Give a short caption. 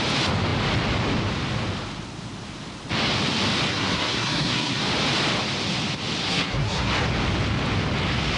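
Steady rushing sea and wind noise, like waves breaking along a ship's side at speed.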